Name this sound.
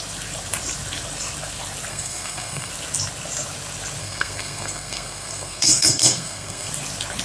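spoon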